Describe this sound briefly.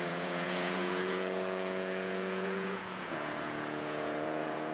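Several racing car engines at full throttle on a circuit, overlapping as the cars follow one another. Their pitch rises steadily over long pulls and drops at a gearchange.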